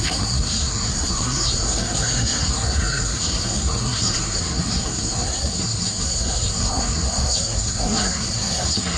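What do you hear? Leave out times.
Insects trilling steadily at a high pitch, with many short arching chirps repeated in quick runs over the top.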